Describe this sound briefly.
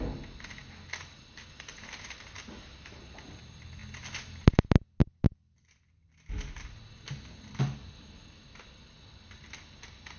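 Rapid clicking and clacking of an Angstrom Valk 3 Elite M magnetic 3x3 speedcube being turned fast during a speedsolve.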